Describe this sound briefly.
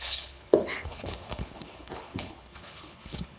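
Swiss White Shepherd puppy playing with a rope toy: rustling, chewing and small clicks.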